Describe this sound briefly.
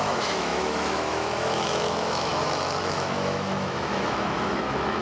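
Two drag-racing cars launching and accelerating hard down the strip, their engines revving up through the gears.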